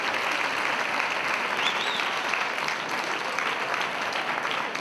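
Audience applauding, a dense, steady clapping from a large crowd that thins slightly near the end.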